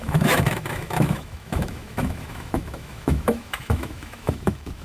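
Footsteps on wooden stairs and a wooden floor: a run of irregular dull thuds and knocks, about two a second.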